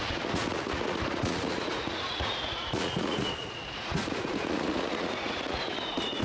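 Fireworks display: aerial shells bursting in quick, irregular bangs and crackles over a constant rumble. A high whistle falls in pitch over about a second, three times.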